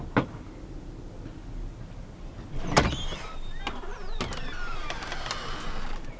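Three quick knocks on a door, then a sharp click of a latch about two and a half seconds in, followed by a door creaking on its hinges for a couple of seconds before the sound cuts off.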